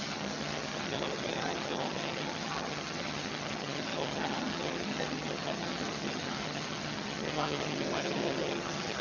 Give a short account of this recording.
equipment used: H4 Zoom Flash Recorder, Entering the biodome and walking toward the bat room